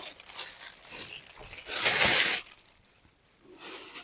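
Grey polythene mailing bag crinkling and rustling as a cardboard box is pulled out of it, in scattered rustles with one louder burst about one and a half seconds in.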